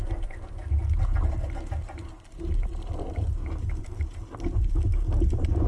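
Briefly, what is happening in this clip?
Muffled underwater rumble picked up by an action camera in its housing as a spearfisher swims, with a few brief rising and falling squeaks.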